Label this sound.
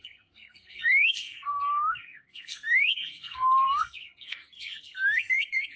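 parrot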